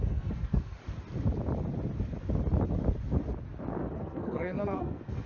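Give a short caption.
Strong wind buffeting a phone microphone, with surf washing against jetty rocks underneath.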